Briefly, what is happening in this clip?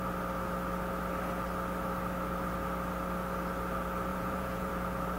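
Steady electrical hum over faint hiss, unchanging throughout: recording noise with no sound from the painting itself.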